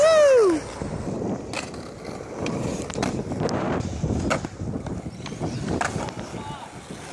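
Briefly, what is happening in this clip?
Skateboard wheels rolling on a concrete skatepark, with repeated clacks and knocks of boards hitting the ground.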